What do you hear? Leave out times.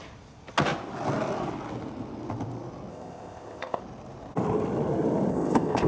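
Skateboard wheels rolling on rough asphalt, with sharp clacks of the tail popping and the board landing between stretches of rolling.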